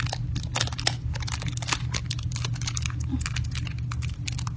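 Plastic toy packaging crinkling as it is handled and opened, in quick irregular crackles.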